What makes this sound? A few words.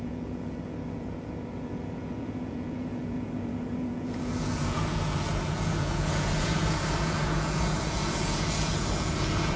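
forage harvester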